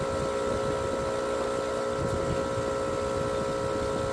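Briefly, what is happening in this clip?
Steady electric hum of a small motor, unchanging throughout, with a few faint clicks.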